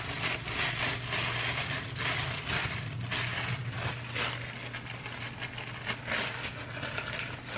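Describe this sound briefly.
Plastic-gloved hands rolling raw meatballs on parchment paper, the glove plastic and paper crinkling.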